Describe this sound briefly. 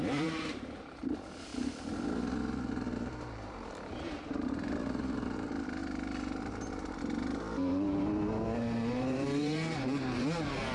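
Enduro dirt bike engine revving hard, its pitch climbing and dropping again and again as it accelerates and shifts.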